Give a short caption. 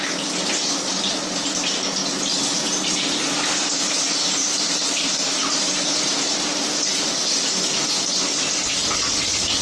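Food frying in hot oil in a pan on the stove: a steady loud sizzle with dense fine crackling.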